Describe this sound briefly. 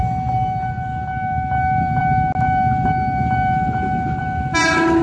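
KRL Commuter Line electric trains at a level crossing: heavy rail rumble and wheel clatter, with the crossing's warning bell ringing a steady tone.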